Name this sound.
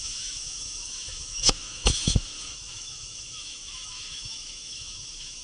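ambience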